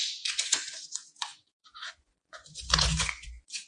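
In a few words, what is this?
scissors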